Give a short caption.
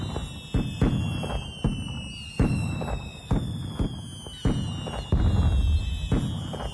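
Fireworks going off.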